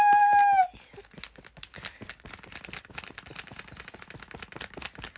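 A drawn-out 'yeah' on one held pitch ends about a second in. After it come faint, irregular crackling clicks of a plastic candy wrapper being handled.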